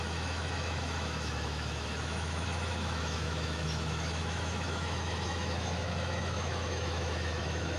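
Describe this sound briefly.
Caterpillar D6R XL crawler bulldozer's diesel engine running steadily under load as it pushes soil, with its steel tracks running and a steady high whine over the engine.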